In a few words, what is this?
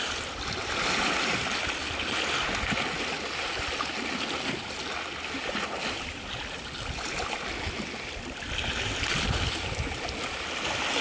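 waves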